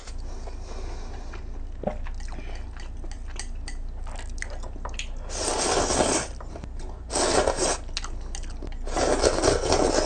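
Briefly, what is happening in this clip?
A person slurping spicy ramen noodles with soft tofu, close to the microphone.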